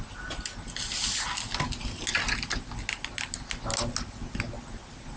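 Irregular light clicks and taps of typing on a computer keyboard, with a short rustle about a second in.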